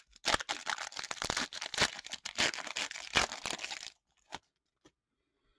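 Shiny foil wrapper of a 2022-23 Upper Deck Series 2 hockey card pack being torn open and crinkled by hand: a dense run of rips and crackles that stops a little past three and a half seconds in.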